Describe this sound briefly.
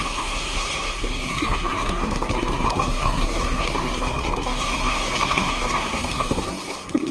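Underwater sound on a scuba dive.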